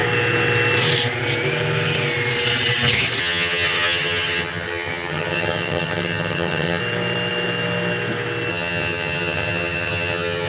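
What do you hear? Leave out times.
Flexible-shaft rotary tool with a small bit drilling holes in a carburetor body. The motor runs at steady speed, and its pitch dips each time the bit bites into the metal and recovers as it lets off, with scraping grinding patches during the cuts.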